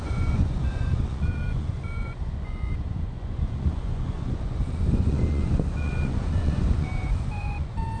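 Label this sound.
variometer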